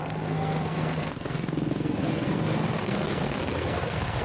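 AH-64 Apache attack helicopter flying low and close, a loud rapid rotor chop over the engine hum.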